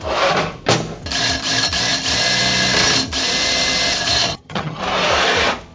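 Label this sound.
drill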